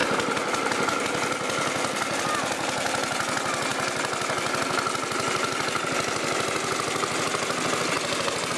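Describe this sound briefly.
The single-cylinder engine of a 1920 Briggs & Stratton Flyer's motor wheel running with a fast, even popping beat.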